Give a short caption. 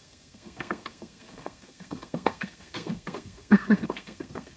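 A cat scrambling about on a carpeted cat tree.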